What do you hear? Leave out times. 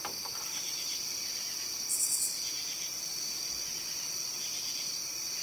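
Insects chirping steadily in a high-pitched chorus.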